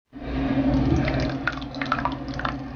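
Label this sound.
pouring sauce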